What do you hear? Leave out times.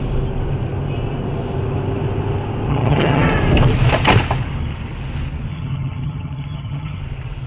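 Car travelling with steady engine and road noise.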